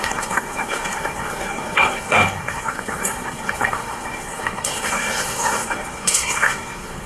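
Thin curry broth with potatoes and pointed gourd simmering and bubbling in an open kadai, a steady fine bubbling crackle. Two sharp metal clinks come about two seconds in, and a few more near the end as a metal spatula knocks the pan.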